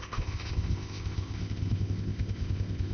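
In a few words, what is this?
motorcycle engine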